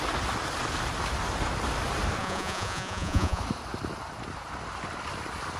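Off-road 4x4 driving through mud and puddles: a steady rushing, splashing noise over a low rumble, easing off about three and a half seconds in.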